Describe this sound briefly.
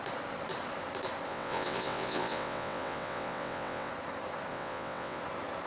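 Computer keyboard keys clicking: a few separate keystrokes.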